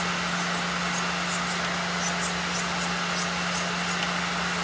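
Electric nail drill filing a fingernail over a running nail dust collector: a steady motor hum with an even hiss, and scattered faint light ticks.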